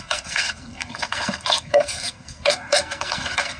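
Metal spoon stirring beaten eggs and fried potato slices in a stainless steel bowl, clinking and scraping against the bowl's side in irregular strokes.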